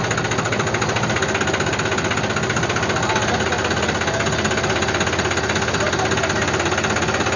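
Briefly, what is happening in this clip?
New Holland 3630 Super Plus tractor's three-cylinder diesel engine running steadily, heard from the driver's seat.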